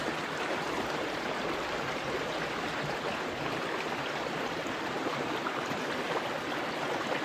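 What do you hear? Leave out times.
Shallow rocky stream flowing steadily over stones, an even babble of running water.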